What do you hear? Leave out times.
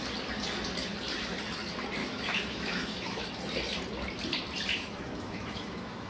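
Water running from a bathroom sink tap into the basin, with irregular splashes.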